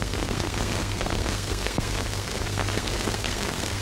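Steady hiss and faint crackle of an old mono film soundtrack, with a low hum under it and one sharp pop about halfway through.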